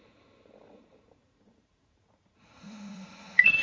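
A man snoring while nodding off: faint breathing at first, then a drawn-out snore near the end, broken by a sharp click just before he wakes.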